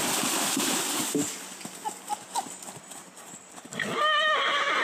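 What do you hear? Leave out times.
A horse cantering through a shallow ford.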